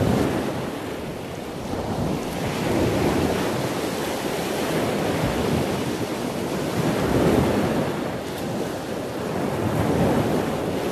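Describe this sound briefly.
Open sea washing alongside a ship.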